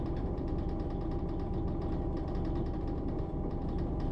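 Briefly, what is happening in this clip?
Diesel engine of a Hastings DEMU ('Thumper') motor coach, an English Electric four-cylinder 4SRKT, running steadily under power as the unit travels at line speed, heard from the cab. It keeps up an even, thumping beat.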